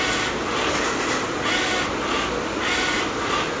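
Steady, faint background noise in a kitchen, with no distinct event standing out.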